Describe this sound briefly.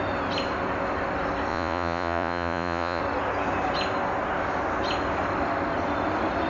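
City background noise: a steady rumble of traffic with a faint hum, and birds chirping over it.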